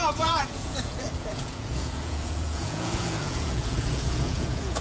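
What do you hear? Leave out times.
Steady rumble of a moving open homemade car with no windshield: running gear and road noise mixed with wind.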